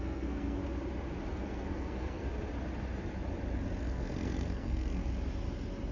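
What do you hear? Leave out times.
Kobelco SK200 tracked excavator's diesel engine running steadily under load as the machine digs mud and swings its loaded bucket over a dump truck.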